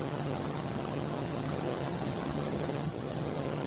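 Steady, loud rushing of wind on the microphone in a cable-car gondola riding downhill, with a short knock and dip about two and a half seconds in.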